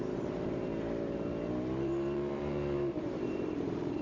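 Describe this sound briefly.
A motor vehicle's engine running loudly and steadily, its pitch rising and falling several times as it speeds up and slows down.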